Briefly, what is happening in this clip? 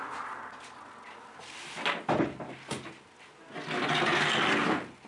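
Books and papers being handled at a desk.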